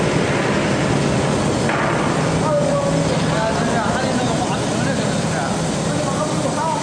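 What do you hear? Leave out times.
A stainless-steel sesame cleaning and washing line running: a loud, steady mechanical din with a low hum, with voices talking in the background.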